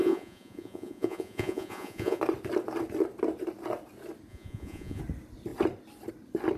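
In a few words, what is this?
spatula stirring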